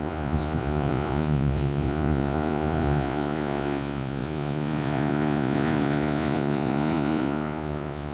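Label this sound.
vehicle engine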